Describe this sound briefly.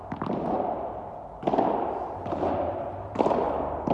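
Padel ball being struck by rackets and bouncing off the court and walls: about ten sharp hits, each with a long echo in a large covered hall.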